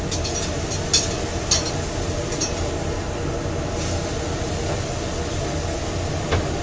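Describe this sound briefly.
Steady mechanical drone of a food trailer's kitchen equipment with a low hum. A few sharp clicks and clanks of cookware break through it.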